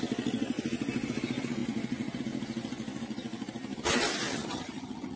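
An engine runs steadily with a fast pulsing beat. About three and a half seconds in comes a single sharp rifle shot that hits a perched bird. Bird chirps start right at the end.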